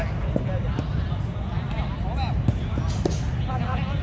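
A few sharp thuds of a football being kicked, the loudest about two and a half seconds in, over a low steady rumble and players' distant shouts.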